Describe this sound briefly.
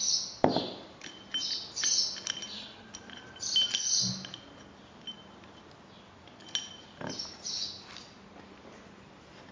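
Hammer striking a metal tube drift on a car driveshaft to drive off the old intermediate-shaft support bearing.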